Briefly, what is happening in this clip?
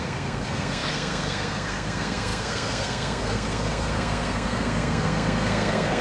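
Steam-hauled passenger train pulling away, its wheels rumbling and clattering over the track.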